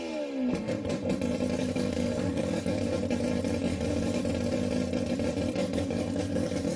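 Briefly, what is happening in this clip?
Mazda 26B four-rotor rotary engine in an RX2, blipped up and down a few times.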